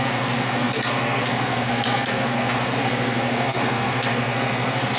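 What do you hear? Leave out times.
Metal tongs clicking and scraping against a stainless skillet as chicken wings are turned in sauce: scattered sharp clinks, most of them in the first two-thirds.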